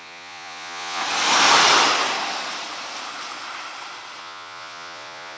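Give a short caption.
Red SBB electric locomotive running light, passing close by.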